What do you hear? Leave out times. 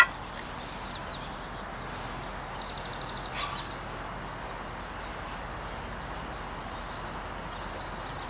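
Obsidian prismatic blade breaking off the core under slow pressure from an antler-tipped chest crutch.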